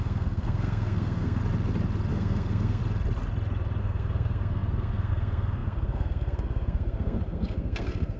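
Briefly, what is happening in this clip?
Honda Super Cub C125's single-cylinder engine and exhaust running under way, the engine note rising and falling with the throttle.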